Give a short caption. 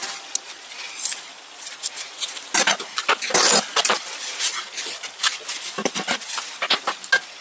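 Hand tools, a circular saw and pine boards being set down and moved on an OSB workbench: irregular knocks and clatters of wood and metal on the board, with handling rustle between them.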